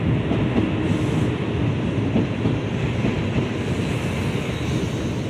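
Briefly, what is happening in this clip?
A Tokaido Shinkansen N700A train passing close by as it arrives at the station, its wheels running on the rails.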